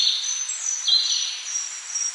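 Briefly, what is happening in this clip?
Several birds calling and singing at once: many short, high, overlapping chirps, some sweeping down in pitch.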